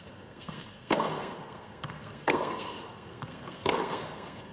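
Tennis rally: rackets striking the ball back and forth in three sharp hits about a second and a half apart, each with a short echo off the arena.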